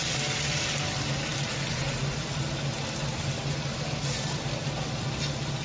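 Chapila fish in mustard sauce simmering and sizzling in a frying pan over a gas burner, with a steady low hum underneath.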